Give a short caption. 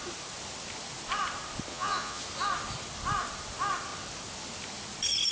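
A crow cawing in three runs of about five caws each.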